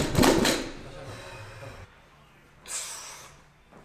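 A 160 kg barbell loaded with rubber bumper plates landing on a rubber gym floor after a deadlift set: a quick run of heavy thuds and clanks as it bounces and settles, dying away within the first second. A short hiss-like noise comes about three seconds in.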